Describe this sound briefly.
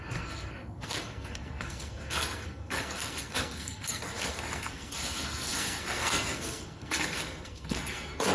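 Footsteps with irregular knocks and scuffs on a floor littered with debris.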